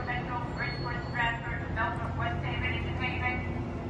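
A woman's voice talking over the steady low hum of a Kawasaki M8 electric train standing at the platform.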